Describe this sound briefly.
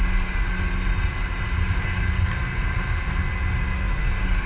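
Twin outboard motors running steadily at cruising speed on a small boat, with rushing spray and wind buffeting the microphone.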